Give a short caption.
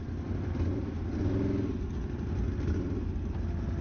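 ATV (quad bike) engine running while ridden, the revs rising and falling several times.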